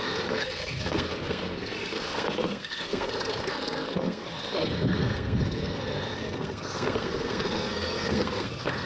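Two radio-controlled monster trucks racing on dirt: motors whining up and down in pitch as they speed up and slow, tyres spraying dirt, with a few sharp knocks as the trucks hit the ramps and land off jumps.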